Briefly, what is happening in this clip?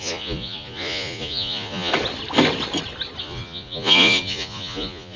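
Small birds chirping repeatedly, with scattered splashes and knocks from wading through water and handling a ring net beside a wooden boat.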